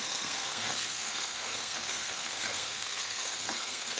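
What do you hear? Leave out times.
Blended chili paste sizzling as it fries in hot oil in a wok, with a spatula stirring and scraping through it. The sizzle is a steady hiss, with small ticks now and then.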